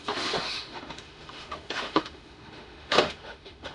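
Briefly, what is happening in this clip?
Cardboard rustling and scraping as a boxed toy figure is pulled out of a cardboard shipping box, with a few sharp taps of cardboard on cardboard.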